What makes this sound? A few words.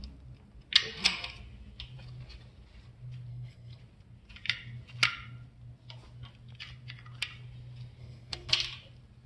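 timing chain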